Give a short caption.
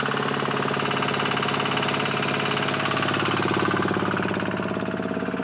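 Small stationary engine on a bore's pump set being started. Handling clicks and knocks come first.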